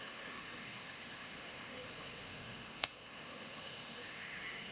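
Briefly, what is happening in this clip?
Steady high-pitched chirring of insects.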